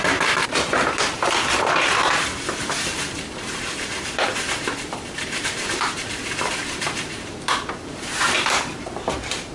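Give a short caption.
Paper flour bags crinkling and rustling in irregular bursts as they are handled and flour is poured into a glass mixing bowl.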